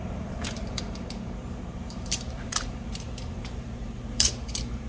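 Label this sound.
utility knife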